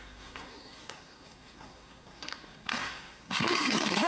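Cordless impact wrench fitted with a 12-point 10 mm socket, loosening a bolt on an engine block's bottom end. A few metal clinks come as the socket is set on, then about three and a half seconds in the wrench runs for about a second and a half, hammering, its motor whine rising and then falling as it winds down.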